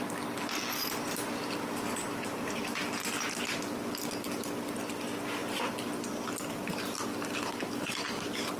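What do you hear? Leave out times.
Cavalier King Charles Spaniel crunching and chewing raw carrot pieces.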